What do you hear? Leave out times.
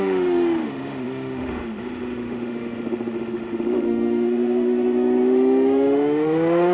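BMW S1000RR inline-four engine and exhaust, revving up and falling back again and again under acceleration and deceleration, its pitch rising and dropping in long sweeps.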